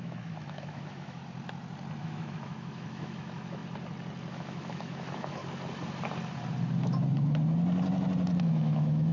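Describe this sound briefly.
2015 Porsche Cayenne S's 3.6-litre twin-turbo V6 engine driving slowly over rough dirt.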